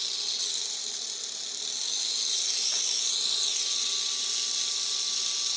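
Small electric motor and gearing of an HO scale model locomotive running on bench power, a steady high-pitched whir with a thin whine, its motor shaft freshly lubricated. It eases slightly about one and a half seconds in and then picks back up.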